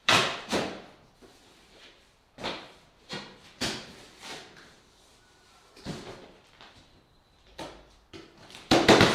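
Kennel parts and their box being unpacked and handled: a string of irregular knocks, bumps and clatters, with a louder scraping rush lasting about a second near the end.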